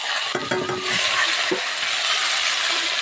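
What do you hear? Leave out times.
Boiled bitter gourd pieces sizzling steadily in hot oil in a kadhai, freshly added over fried green chillies, with a few clinks and scrapes of a stirring spoon against the pan.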